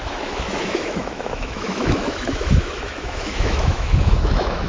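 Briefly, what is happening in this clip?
Small waves washing onto a sandy lakeshore, with a few soft knocks.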